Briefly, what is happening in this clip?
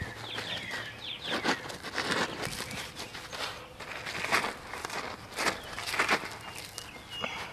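Gritty scraping and crunching of crushed stone and dry Quikrete concrete mix being shovelled and worked by hand around concrete landscape edging blocks.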